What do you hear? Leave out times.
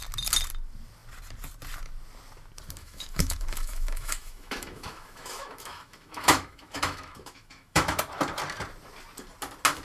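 Irregular rustling, clicks and knocks of paper and a painting board being handled on a desk: a watercolor painting is lifted off and a fresh sheet of watercolor paper is laid down.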